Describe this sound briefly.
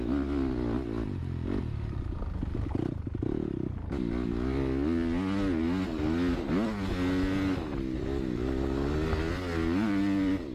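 Dirt bike engine revving up and down continually as the rider works the throttle over rough trail.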